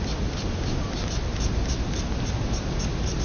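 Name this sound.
cotton swab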